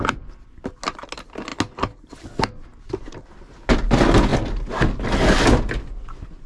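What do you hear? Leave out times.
Hands rummaging through parts: a string of sharp clicks, knocks and clatter.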